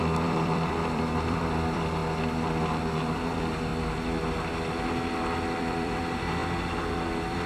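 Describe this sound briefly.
Small outboard motor running at a steady speed, pushing the boat along: an even, unchanging drone.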